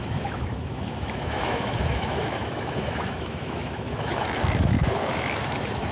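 Wind buffeting the microphone over choppy, foaming sea water, a steady rushing noise with a short louder low rumble about four and a half seconds in.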